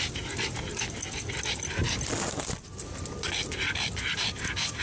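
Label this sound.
dog panting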